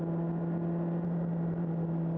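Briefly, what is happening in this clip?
Suzuki GSX-R600's inline-four engine running at steady cruising revs under a rush of wind noise.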